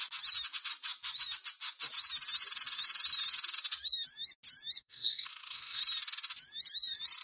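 Bird-trapping lure call for sogon birds: high, thin chirps and quick squeaky glides repeated over a dense, rasping buzz. It breaks off in several short gaps.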